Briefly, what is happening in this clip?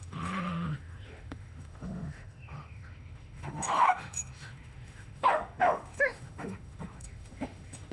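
Dogs barking during rough play.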